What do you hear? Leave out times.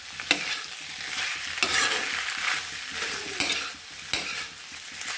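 Penne in tomato sauce sizzling in a wok on a gas flame while a metal spatula stirs and tosses it, with irregular scrapes and clinks of the spatula against the pan over a steady frying hiss.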